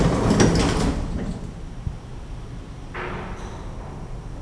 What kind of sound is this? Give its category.
Sound effects > Other mechanisms, engines, machines